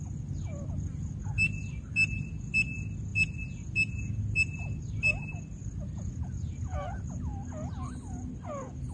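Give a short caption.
Grey francolins calling.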